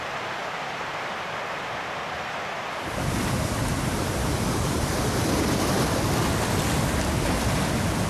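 A soft, steady rush of distant flowing water, then, after a sudden change about three seconds in, louder wind-driven waves splashing and breaking on a rocky lake shore, with wind.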